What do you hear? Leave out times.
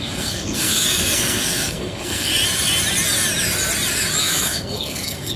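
Small electric drive motors and gearboxes of a motorised Bruder CAT compact loader model whining as it drives through sand. The whine rises and falls in pitch and breaks off briefly several times as the model stops and starts.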